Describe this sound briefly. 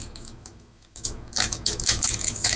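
Sheets of thin scrapbook paper and vellum being handled and shuffled, rustling and crinkling in several short bursts with pauses between.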